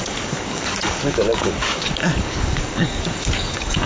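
Chimpanzees feeding on fruit: scattered sharp cracks and clicks, with a few short low grunts in the middle.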